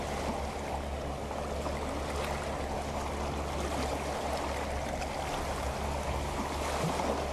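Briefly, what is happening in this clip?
Small sea waves lapping and washing, with a low steady hum underneath.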